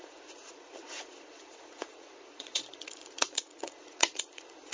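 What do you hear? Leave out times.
Cotton canvas cloth rustling softly as it is folded and tucked over the corner of a wooden stretcher frame.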